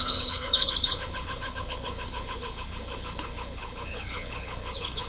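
Tits singing: a fast high trill at the start and another about half a second in, then a long run of quick, evenly repeated chirps. An acoustic guitar's last ringing chord is damped right at the start.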